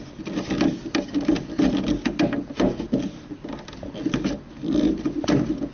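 Hand screwdriver driving the screw of a plastic main-breaker hold-down kit into the panel's plastic backing: a run of irregular clicks and creaks as the screw is turned, about two a second, with a pause near the middle and the sharpest click about five seconds in.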